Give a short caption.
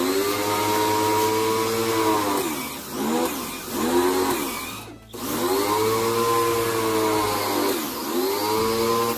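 Black+Decker electric pressure washer motor running under the hiss of its water spray.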